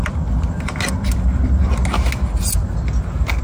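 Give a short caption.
Scattered light clicks and plastic rattles as the trim, clips and wiring on the back of a steering wheel are handled and pried with a screwdriver, over a steady low hum.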